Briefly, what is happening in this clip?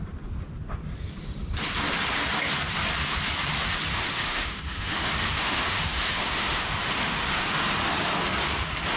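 Clear plastic bag crinkling and rustling as it is pulled off a miter saw.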